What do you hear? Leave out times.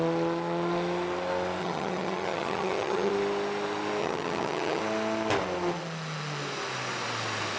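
VW Golf 8 R's turbocharged 2.0-litre four-cylinder, through an aftermarket MG Motorsport exhaust, on a chassis dyno power run.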